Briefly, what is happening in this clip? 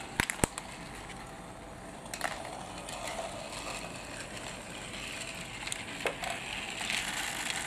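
Battery-powered Trackmaster toy engine running on plastic track, its small motor whirring and its wheels rattling over the track joints, growing louder and softer as it laps the loop.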